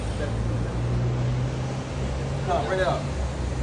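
Street traffic: a vehicle engine hums steadily and rises a little in pitch about a second in, as it drives through. A brief voice is heard near three seconds.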